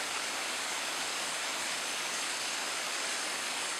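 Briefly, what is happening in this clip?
Mountain stream cascading over boulders in small waterfalls: a loud, steady rush of white water.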